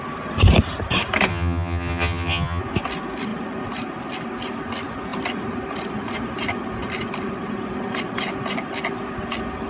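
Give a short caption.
HP all-in-one inkjet printer running, with a steady mechanical hum and many light ticks and clicks from its mechanism.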